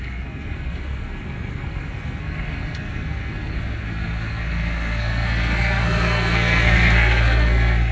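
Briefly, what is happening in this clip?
A motor vehicle running.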